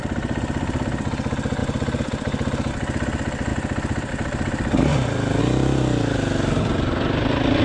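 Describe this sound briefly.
2018 KTM 500 EXC-F's single-cylinder four-stroke engine running under way, revving up and down through the gears.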